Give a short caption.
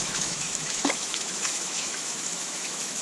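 Kayak paddle working river water.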